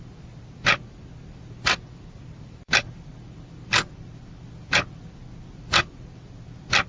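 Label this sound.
clock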